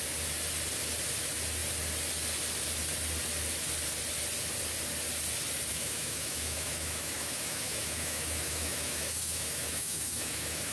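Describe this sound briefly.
Air spray gun hissing as it sprays paint onto a plastic car bumper.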